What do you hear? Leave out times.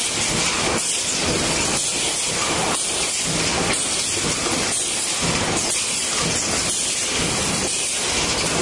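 Tin can production line machinery running.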